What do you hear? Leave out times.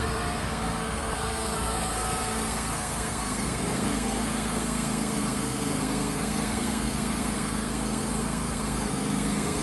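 Wood-Mizer LT35 hydraulic sawmill running, its engine driving the band blade through southern yellow pine.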